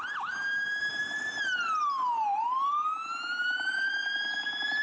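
Police car siren: two quick yelps, then a slow wail that falls to a low pitch about halfway through and climbs back up, cutting off at the end.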